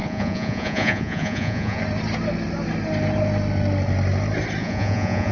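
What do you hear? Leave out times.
Diesel engine of a backhoe loader running steadily, its pitch stepping up and down a few times.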